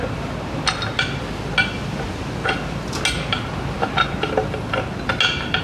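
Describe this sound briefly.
Irregular metallic clinks and taps, some with a short ring, as a steel bearing retainer flange is seated on a rear axle shaft and turned against the drum-brake backing plate.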